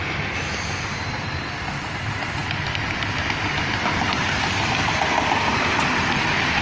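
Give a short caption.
Road traffic: cars passing close by, a continuous rush of tyre and engine noise.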